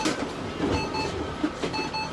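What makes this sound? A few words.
light therapy device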